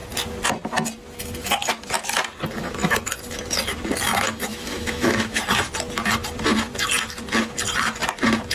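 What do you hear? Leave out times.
Thin, clear ice being bitten and crunched close to the microphone.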